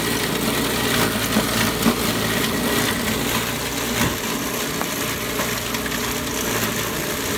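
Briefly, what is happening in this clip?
Small electric grass chopper running steadily, its motor and cutting rotor humming with a rough whirring rush over it as it cuts grass into fine bits.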